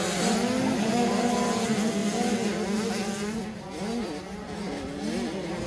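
Several 85cc two-stroke motocross bikes racing on a dirt track, their engines revving up and down in pitch as the riders accelerate and go over jumps; a little quieter from about three and a half seconds in.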